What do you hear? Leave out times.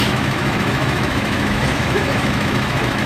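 A steady low background hum.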